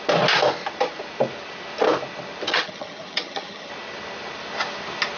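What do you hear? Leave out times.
Hard plastic clicks and knocks from handling a road barricade lamp, its lamp head lifted off the battery case and pressed back on.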